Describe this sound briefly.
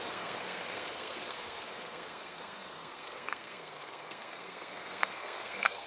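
Battery-powered Big Rock RC monster truck driving across grass, its electric motor and gears whining high and thin. The whine swells and fades several times as it speeds up and slows. There are a few low rumbles.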